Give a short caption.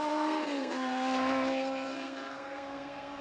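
Sports-prototype race car engine at full throttle, pulling up through the gears with the pitch climbing and dropping back at each shift.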